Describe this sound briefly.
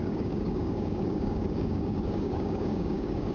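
Steady, loud roar of a Boeing 737's jet engines and landing roll heard inside the passenger cabin as the plane slows on the runway just after touchdown.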